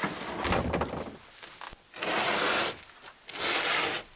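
Canoe hull set onto a metal utility trailer with a heavy knock, then pushed along it in two long scrapes of hull against the trailer.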